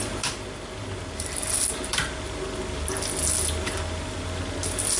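Thin slices of raw pork loin are lifted and laid one by one onto a pile on a plastic cutting board as they are peppered. Several short, soft wet slaps and rustles, with a faint steady hum underneath.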